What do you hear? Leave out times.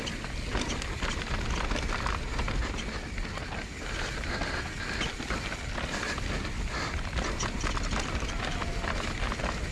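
Mountain bike descending a rough dirt trail at speed: a steady rumble of tyres on dirt and wind on the microphone, with frequent short clatters and knocks from the bike jolting over rocks and roots.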